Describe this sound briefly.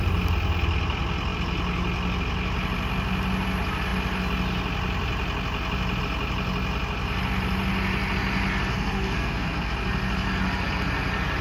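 Ford F450 Super Duty bucket truck's engine idling steadily while it powers the Terex aerial boom as the boom is raised and swung.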